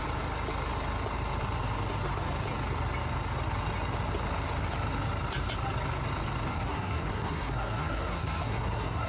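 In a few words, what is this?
wok burner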